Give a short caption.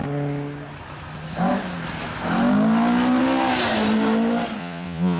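Rally car engines, Ford Escorts on a gravel stage, held at high revs with lifts and gear changes as the cars slide past.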